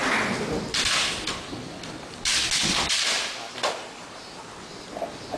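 Kendo fighters' sharp kiai shouts and clacks of bamboo shinai striking, in bursts near the start, about half a second in and about two and a half seconds in, then quieter hall sound as they close in to body contact.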